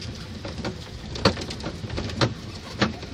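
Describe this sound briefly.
Small ride-on kiddie train running, heard from inside its open car: a steady rumble and rattle with irregular knocks and clicks.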